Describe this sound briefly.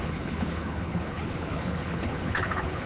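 Vehicle engine running, heard from inside the vehicle as a steady low rumble, with a couple of short knocks.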